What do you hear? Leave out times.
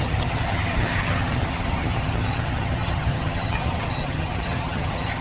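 Outdoor ambience of a steady low rumble with a small bird calling over it.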